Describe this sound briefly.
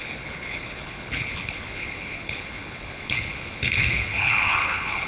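Football play in a large indoor hall: a few sharp knocks of the ball being kicked.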